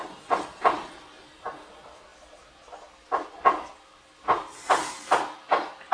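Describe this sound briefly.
A crochet hook working thick cotton twine: short scratchy rustles as loops are pulled through.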